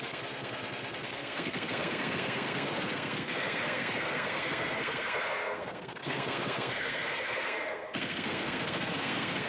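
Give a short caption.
Sustained machine-gun and small-arms fire, a heavy exchange of shots.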